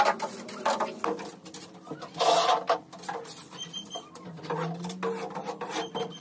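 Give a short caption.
A homemade duster on a stick brushing and scraping across a board ceiling to clear cobwebs, in irregular bursts of rustling strokes, some much louder than others.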